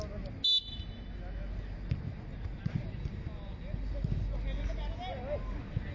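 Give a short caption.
Players calling and shouting to each other across a football pitch, with several sharp thuds of the ball being kicked.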